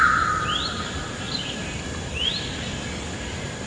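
An infant long-tailed macaque gives one long cry right at the start, falling in pitch and then held for about a second. Short rising bird chirps sound a few times over a faint steady hum of insects.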